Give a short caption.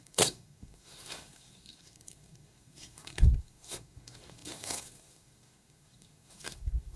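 Hands squishing, stretching and kneading clear slime mixed with makeup and glitter, giving sticky crackling and popping in irregular bursts.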